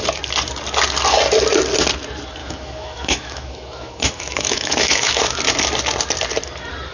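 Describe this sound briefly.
Balance-lead wires on an 18650 lithium-ion battery pack being cut.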